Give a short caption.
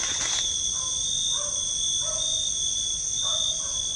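A night insect chorus of crickets trilling steadily at several high pitches, with short lower chirps scattered through it and occasional brief crackles, like leaves or footsteps underfoot.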